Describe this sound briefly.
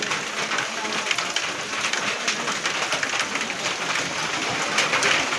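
Steady rain falling: a dense, even hiss with many small drop taps through it.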